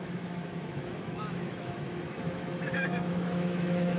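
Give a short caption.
Steady engine drone and road noise heard from inside a car cabin at freeway speed.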